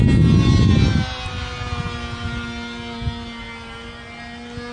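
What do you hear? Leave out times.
Cox .049 Tee Dee two-stroke glow engine on a small model airplane running steadily in flight, a high, even engine note whose pitch rises and falls as the plane moves toward and away from the listener.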